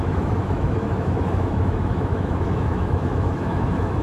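Steady low rumble of road noise inside a pickup truck's cab cruising at freeway speed: engine, tyres and wind blended together.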